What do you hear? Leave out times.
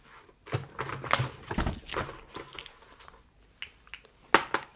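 Small objects and papers being handled on a tray: scattered taps, clicks and short rustles.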